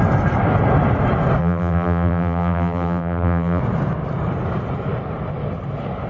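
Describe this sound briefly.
Boeing 747-400's four General Electric CF6 turbofans on final approach with landing gear down, passing close by.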